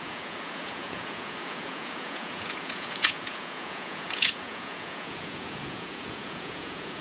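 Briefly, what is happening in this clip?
Steady rushing of a stream, with a dozen or so sharp clicks or snaps scattered through it.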